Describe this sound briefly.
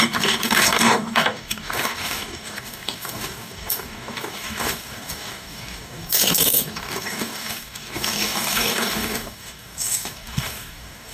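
Dishes and cutlery being washed by hand in a basin of water: scattered clinks and knocks, several sharp clatters, and short bouts of water sloshing.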